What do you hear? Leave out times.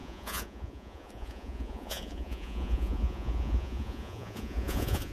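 Ratchet wrench clicking and metal tools knocking on a condenser's sheet-metal housing, over a steady low machinery hum.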